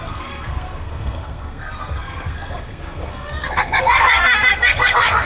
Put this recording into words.
The crowd, Children's sports competitions, Sony PCM D50, Binaural recordings